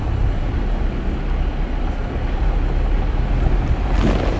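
Jeep Gladiator pickup driving, a steady low rumble of engine and tyres, with a brief louder rush of noise near the end.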